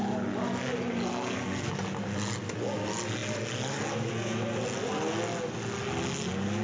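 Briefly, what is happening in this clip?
Several small derby cars' engines revving up and down over one another, with a few crunching impacts as the cars ram each other.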